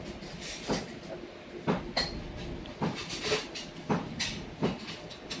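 Irregular knocks and clinks of a soup spoon and tableware against a ceramic bowl and tray, over a steady low hum.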